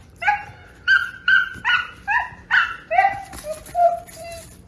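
Pet dog barking over and over, sharp high barks about two a second, turning to lower, softer barks after about three seconds.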